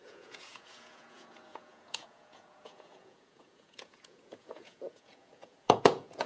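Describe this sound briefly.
Envelope punch board punching notches in patterned paper.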